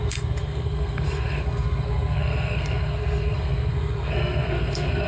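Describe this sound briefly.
Thin steel pick scraping and clicking along the seam of a smartphone's plastic frame as it is pried away from the body, with a few short scrapes and three sharp ticks. A steady low hum sits underneath.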